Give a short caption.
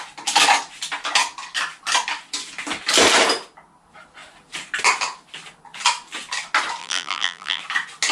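Dog nosing and mouthing a pink plastic piggy bank and dropping plastic coin discs into it, making an irregular run of clicks, clatters and rattles of hard plastic.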